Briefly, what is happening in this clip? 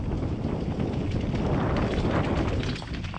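Wind rushing over a helmet-mounted action camera's microphone during a fast mountain-bike descent of a rocky trail. Constant rattle and knocks run through it from the 2017 Scott Gambler 720 downhill bike's tyres striking rocks and its frame and drivetrain chattering.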